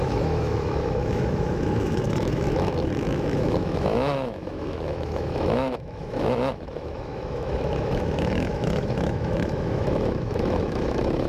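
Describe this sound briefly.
Supermotard motorcycle engine at racing speed, revving up and down through gear changes as it accelerates.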